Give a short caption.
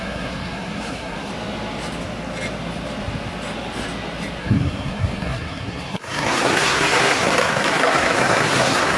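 Road-works machinery.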